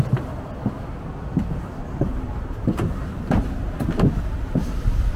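Footsteps of a person walking at a steady pace, about one and a half steps a second, over a low background rumble that swells near the end.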